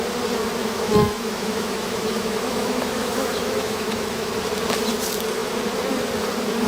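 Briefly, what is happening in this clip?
Steady hum of a honeybee swarm massed on the ground at the entrance of a new nuc hive, the bees moving in to take it as their home.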